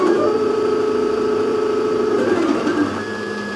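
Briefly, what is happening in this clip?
3D printer's stepper motors whining while the nozzle traces the walls of a small spiral-vase print.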